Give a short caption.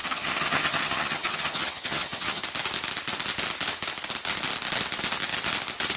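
Crackling ground fountain firework.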